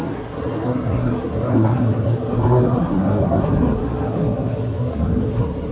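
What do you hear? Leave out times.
Rolling thunder.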